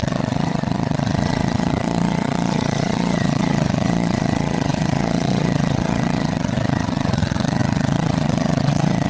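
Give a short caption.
Engine of the vehicle carrying the camera, running steadily as it drives.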